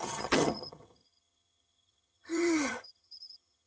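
A door being shut, with rustling movement and a single thud about half a second in. A short groaning vocal sound follows around two and a half seconds in.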